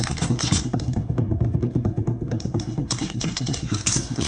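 A rapid drum roll tapped out by hand on a countertop: fast, even taps, about a dozen a second, that stop suddenly near the end.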